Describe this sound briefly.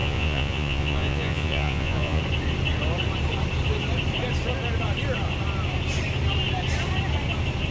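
Emergency vehicle engines idling steadily, a low hum with a constant high-pitched whine above it, while indistinct voices of responders talk in the background.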